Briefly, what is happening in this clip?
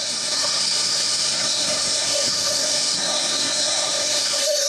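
CNC router spindle running with a steady high whine as its bit carves relief patterns into a wooden door panel, over a constant hiss of cutting.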